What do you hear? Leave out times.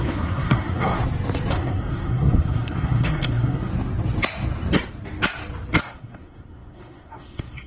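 A hammer striking a truck drum-brake shoe while a new brake lining is fixed to it.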